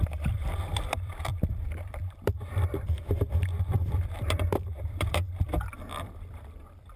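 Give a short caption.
Muffled underwater water noise heard through a waterproof camera housing while a speared wahoo struggles: a strong low rumble of churning water with frequent knocks and clicks.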